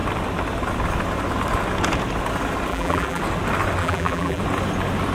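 City street ambience: a steady wash of traffic noise with a low hum underneath and a few faint clicks.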